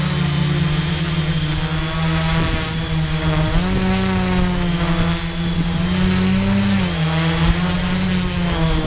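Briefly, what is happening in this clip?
Multirotor drone's electric motors and propellers whirring up close from the onboard camera, the pitch wavering up and down as the throttle changes in flight.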